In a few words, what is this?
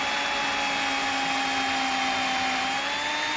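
cordless drill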